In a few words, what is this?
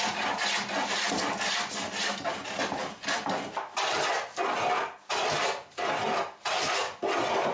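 hand plane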